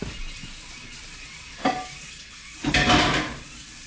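Metal cooking pots and lids clanking on the stovetop: a couple of light knocks, then a louder ringing clatter about three seconds in.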